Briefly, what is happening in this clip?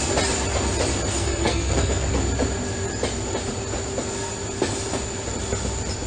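Passenger train coaches running along the track, with scattered clicks of the wheels over rail joints and a steady rumble.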